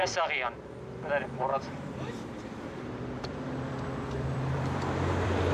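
Low, steady engine hum of road traffic that grows steadily louder over the last few seconds, after a couple of short spoken phrases near the start.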